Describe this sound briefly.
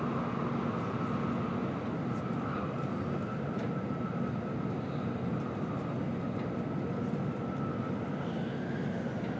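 Interior running noise of an N700-series Tokaido Shinkansen at speed, heard inside the passenger car by the window: a steady rumble and rush with a thin, steady whine.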